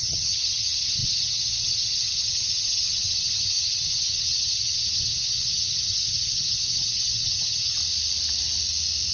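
Rattlesnake rattling its tail in a steady, unbroken high buzz. It is the snake's warning rattle, set off by something it sensed.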